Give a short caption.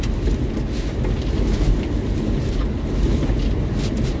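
Hurricane winds buffeting a car and rain lashing its windshield, heard from inside the cabin: a loud, steady low rumble with scattered sharp hits.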